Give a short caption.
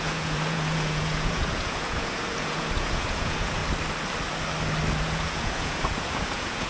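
Stream water cascading over rocks in a gorge: a steady, loud rush of running water with some irregular low rumbling.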